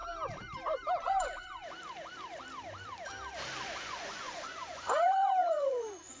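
Police-style siren: a held wail, then a fast yelp of quick rising-and-falling sweeps about three a second, then one more wail about five seconds in that falls away and stops shortly before the end.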